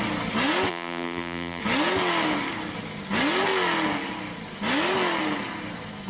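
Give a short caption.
Mazzanti Evantra Millecavalli prototype's 7.2-litre twin-turbo V8 running at a steady fast idle.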